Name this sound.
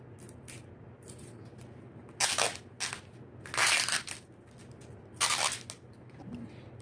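wrapping paper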